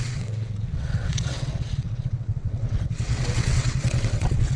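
Wind buffeting the camera's microphone: a steady low rumble that flutters rapidly, with a few faint knocks.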